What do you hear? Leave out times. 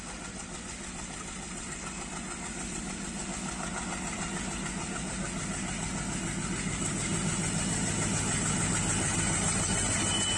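ALCO diesel locomotive approaching under power, its engine growing steadily louder as it nears.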